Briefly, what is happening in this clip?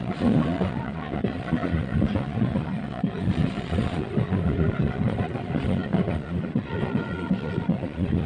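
Passenger train running along the track, its wheels clattering over the rail joints with repeated clicks.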